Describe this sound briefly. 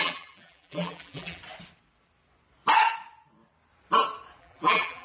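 Husky puppy barking at its own reflection in a mirror: five short barks.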